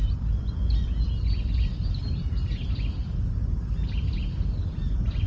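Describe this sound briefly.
Small birds chirping in short calls over a steady low rumble.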